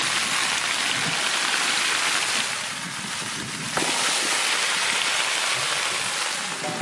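Mixed vegetables sizzling as they fry in oil in a large wok: a steady hiss that drops a little around the middle and comes back just after, with a short louder sound at the very end.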